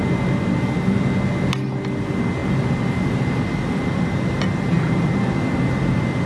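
Steady low mechanical hum, with three light clicks of a spoon touching the glass as milk foam is scooped into it, about two seconds apart.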